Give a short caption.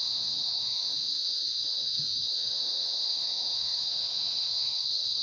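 A steady high-pitched drone of insects throughout.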